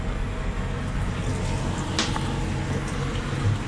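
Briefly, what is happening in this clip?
Steady low rumble inside a double-deck passenger train carriage.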